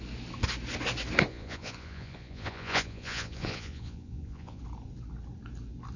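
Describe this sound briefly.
Husky puppy crunching a hard dog treat.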